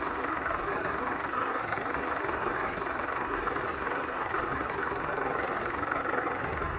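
Mahindra Arjun 555 DI tractor's four-cylinder diesel engine idling steadily.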